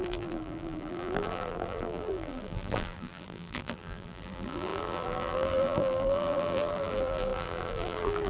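Sur Ron Light Bee X electric dirt bike's motor and drivetrain whining, the pitch falling as it slows over the first few seconds. It climbs again with throttle from about five seconds in and eases off toward the end. There is a sharp knock about three seconds in.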